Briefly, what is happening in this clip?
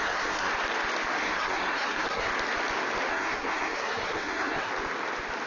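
Congregation applauding with steady, dense clapping.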